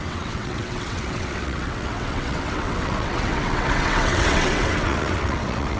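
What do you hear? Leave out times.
Road traffic on a busy road: a steady rumble of engines and tyres.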